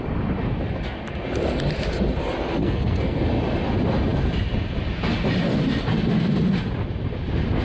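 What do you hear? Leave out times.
Passenger train running along the line, a continuous rumble with the wheels clattering over the rail joints. Low surges swell up a few times.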